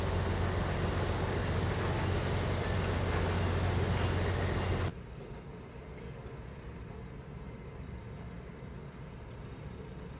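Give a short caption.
Steady low mechanical rumble of harbour machinery and engines, with a strong low hum.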